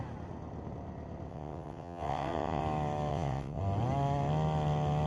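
Chinese-made two-stroke chainsaw idling, then revved up sharply about two seconds in. It dips for a moment near four seconds and runs steady at high revs after that.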